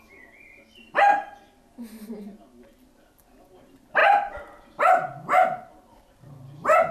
alto, via roma, dog, radio and bell
in a small street of the village, a dog endlessly barking, parallel a radio sport show, a human snoaring and the hour bell of the village. finally the female owner of the dog appears
soundmap international: social ambiences/ listen to the people in & outdoor topographic field recordings